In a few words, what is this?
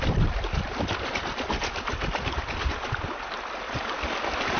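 river water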